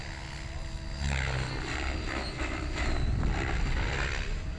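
Compass 7HV, a 700-size electric RC helicopter, in flight: a steady drone from its rotor and motor, turning louder and rougher about a second in and swelling and easing as it manoeuvres.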